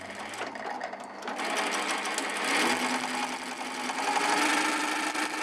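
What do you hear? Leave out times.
Electric leather sewing machine stitching a leather panel, running steadily.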